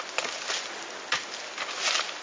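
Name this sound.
chopping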